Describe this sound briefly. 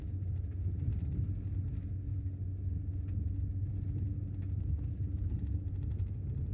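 Car driving on an unpaved dirt road, heard from inside the cabin: a steady low rumble of engine and tyres on the rough surface.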